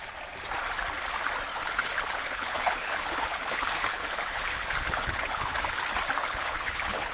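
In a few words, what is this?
stream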